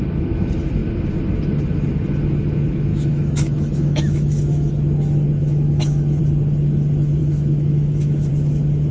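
Jet airliner cabin noise while taxiing after landing: a steady rumble with a low engine hum that strengthens a couple of seconds in, and a few light clicks. The sound cuts off suddenly near the end.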